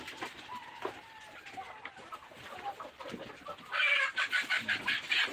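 A mixed flock of Brahma, Australorp and tiger chickens clucking, then about four seconds in one bird breaks into a loud, rapid run of squawks that lasts about a second and a half.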